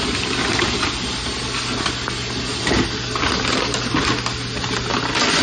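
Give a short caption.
Brown paper grocery bag crinkling and rustling as hands unroll and open it.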